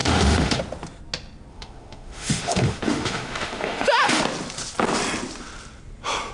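A series of dull thuds and knocks, several separate impacts spread a second or so apart, the heaviest about two and a half seconds in.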